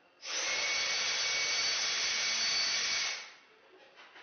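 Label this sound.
cordless drill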